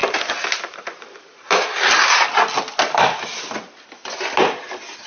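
Cardboard rustling and scraping as flat-pack furniture parts are handled inside their shipping box, with a few sharp knocks as pieces shift.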